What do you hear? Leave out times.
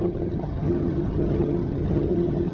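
Honda CBR1000RR Fireblade's inline-four engine running while the bike is ridden.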